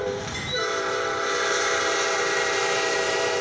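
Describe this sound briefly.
Diesel locomotive air horn sounding the grade-crossing signal as the train nears the crossing: two long blasts, a short one and a final long one, each a chord of several steady notes. After the horn stops, the low rumble of the approaching train takes over.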